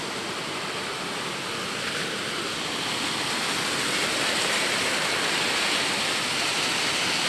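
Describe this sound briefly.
Rushing mountain stream pouring over rocks.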